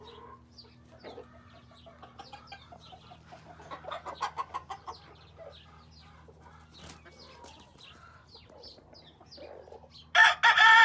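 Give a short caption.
Gamefowl roosters crowing.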